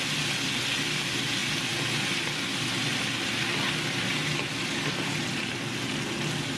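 Chicken, bell peppers and crema cooking in a skillet, sizzling steadily as they are stirred with a wooden spoon, over a steady low hum.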